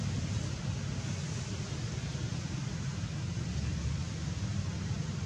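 Steady outdoor background noise: a constant low rumble with a fainter hiss above it, unchanging throughout.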